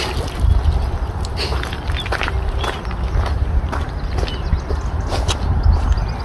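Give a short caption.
Wind rumbling on the microphone, with scattered knocks and rustles of handling and movement on the bank, and a faint slosh of water.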